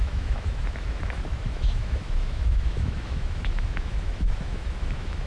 Exploración nocturna con hidrófonos de la balsa próxima a El Vilar, en la que habitan una gran cantidad de anfibios.